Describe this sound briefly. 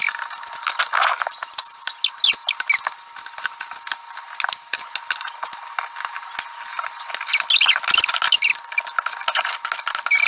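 Cardboard jigsaw puzzle pieces being handled on a wooden table: a quick, dense run of light clicks, taps and slides as pieces are turned over, dropped and pressed into place, with a faint steady high hum underneath.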